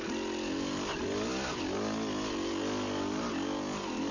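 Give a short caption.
Two-stroke dirt bike engine being ridden hard, its pitch rising and falling over and over as the throttle is worked and gears change.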